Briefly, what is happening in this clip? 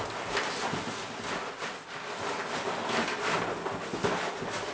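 A dog tearing and rustling paper wrapping on a gift box, with continuous irregular crinkling and ripping.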